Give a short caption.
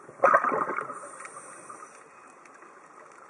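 Scuba diver breathing through a regulator underwater.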